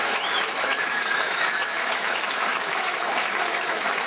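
Crowd applauding steadily, dense clapping throughout.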